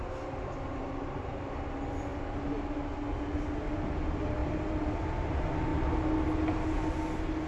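Seibu 2000 series electric train running, heard from inside the car above its line breaker: a low rumble of wheels on rail with a motor whine rising slowly in pitch and getting louder as the train picks up speed.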